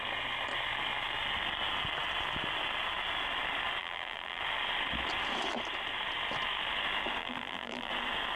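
Steady hiss of radio static from a receiver's speaker, with a few faint clicks, the sharpest about five and a half seconds in.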